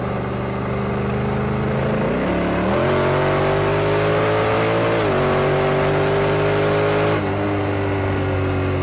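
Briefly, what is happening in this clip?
Honda X-ADV 750's parallel-twin engine through a full Akrapovic exhaust, running at a steady pace for most of the stretch.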